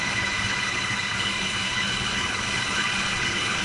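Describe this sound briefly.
Helicopter turbine engines and rotor running steadily, heard inside the cockpit: a constant high whine over a low drone.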